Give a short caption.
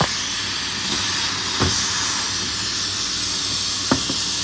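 Laser cutter hissing steadily with its air flow.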